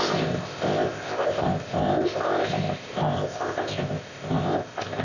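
A toddler with GM2 gangliosidosis breathing noisily, with a rough, groaning sound on each breath, about two a second. This is typical of secretions in his airway.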